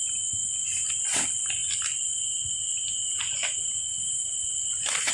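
A steady, high-pitched insect drone at two pitches, with a few scattered crunches of footsteps in dry leaf litter that come closer together near the end.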